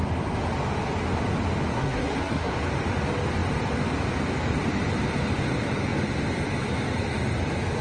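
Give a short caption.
Passenger train running along the track, a steady rumble of wheels on the rails.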